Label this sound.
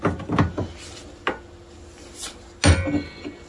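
hammer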